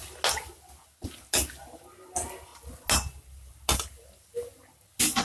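A slotted metal spatula knocking and clinking against an iron wok as it turns pakodas in hot oil: about seven sharp knocks at uneven intervals, the loudest about three seconds in.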